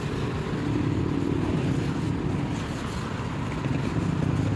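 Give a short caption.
Busy city-street traffic: cars and motorcycles driving through an intersection.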